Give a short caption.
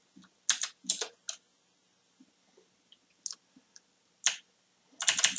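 Computer keyboard keystrokes: scattered single clicks and short runs of typing with pauses between them.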